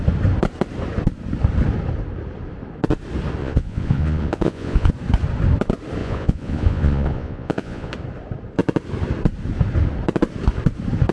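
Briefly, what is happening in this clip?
Fireworks display.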